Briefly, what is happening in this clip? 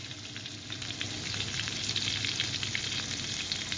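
Chicken and tofu pieces sizzling in oil in a stainless steel pan while being stir-fried with a metal spoon.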